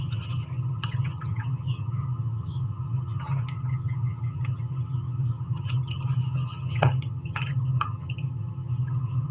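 Hands scooping diced vegetable cubes out of a bowl of water and dropping them into a small bowl: soft wet squishing and dripping with a few light clicks, the sharpest about six and a half seconds in, over a steady low hum.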